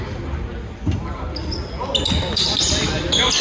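Basketball bouncing on a hardwood gym floor, a few thumps about a second apart, with short high squeaks of sneakers on the court, in an echoing gym.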